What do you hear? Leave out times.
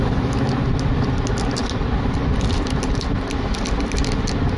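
Plastic chocolate-bar wrappers crinkling and clicking as the bars are handled, pulled from a cardboard box and set down one after another, over a steady low background rumble.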